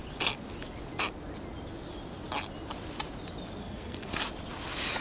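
Hands unhooking a small bream: scattered light clicks and scrapes of fingers, hook and fish, a handful of them spread over a few seconds, over a low steady rumble.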